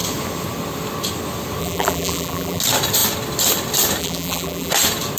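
Light clicks and taps of a metal fork and server against an aluminium-foil parcel on a baking tray as cooked salmon is lifted out. Quiet at first, then about eight scattered taps from about two seconds in.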